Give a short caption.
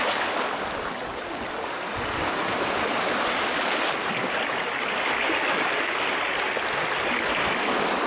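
Small Black Sea waves washing onto a shallow sandy beach.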